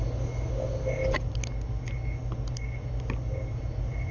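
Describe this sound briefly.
White-noise sound machine running as a steady low rumble.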